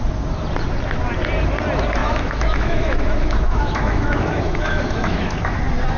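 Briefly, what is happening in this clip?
Open-air ambience on a cricket field: wind rumbling on the microphone, with distant players' voices calling across the ground and a scatter of short clicks.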